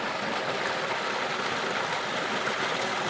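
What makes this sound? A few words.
stream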